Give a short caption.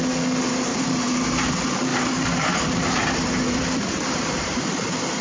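Sumitomo SH210 hydraulic excavator's diesel engine running steadily while it works, with a low hum that drops out and comes back a few times and a few light knocks.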